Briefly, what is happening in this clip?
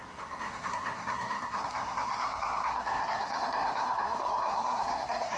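HO scale Great Northern model freight train rolling across a model bridge.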